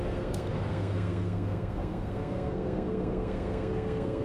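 Boat's outboard engine running steadily at cruising speed, a continuous drone, with a rush of wind and water as the hull runs across open sea.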